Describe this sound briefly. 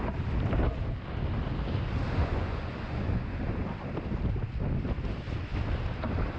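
Whitewater of a small stream in brown floodwater rushing and splashing around a kayak as it runs continuous rapids, heard close up. Wind buffets the microphone under it.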